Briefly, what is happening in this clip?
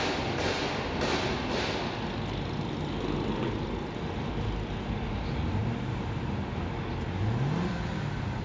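Several Dodge muscle cars and SUVs rolling past one after another, their loud exhausts revving up and down over a steady engine rumble.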